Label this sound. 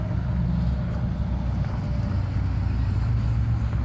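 vehicle engine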